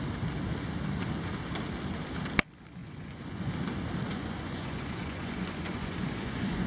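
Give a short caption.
Steady rain falling.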